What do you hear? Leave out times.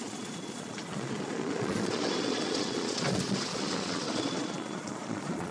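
Automatic car-wash water spraying and pattering on the car's body and windows, heard from inside the cabin.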